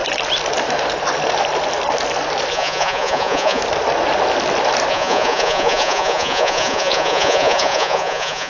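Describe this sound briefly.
Herd of African elephants drinking at a waterhole: continuous splashing, trickling and pouring of water as they draw it up in their trunks and let it run out, with many small splashes and drips.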